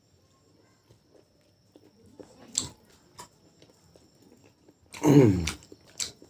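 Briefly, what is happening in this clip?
Close-up mouth sounds of a person eating rice and boiled pork by hand.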